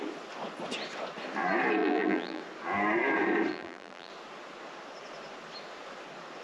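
Red deer stag roaring in the autumn rut: two deep roars in quick succession, about one and a half and two and a half seconds in, each lasting under a second.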